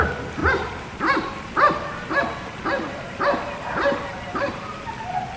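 A puppy yapping over and over: short, high-pitched barks at about two a second.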